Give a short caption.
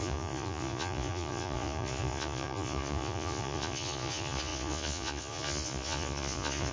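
Electric meat grinder running with a steady motor hum while its auger crushes hard chocolate cone candies and their plastic toy sticks, giving frequent sharp cracks and crunches.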